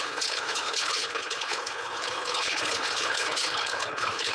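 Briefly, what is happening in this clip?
Electric ice cream maker's motor running steadily while its built-in candy crusher spins and chops M&Ms, the hard-shelled candy rattling and crunching against the cutter in a fast stream of clicks.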